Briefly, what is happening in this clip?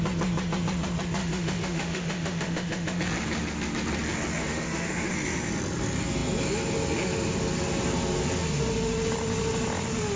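Motorcycle engines running in a slow group ride.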